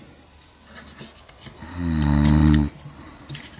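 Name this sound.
snoring voice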